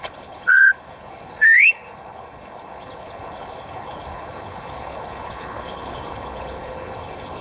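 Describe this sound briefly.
Male northern bobwhite whistling its "bob-white" call, which the uploader takes for a mating call.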